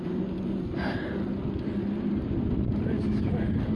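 Wind buffeting the microphone and tyre and road rumble while riding a bicycle, with a steady low hum running through.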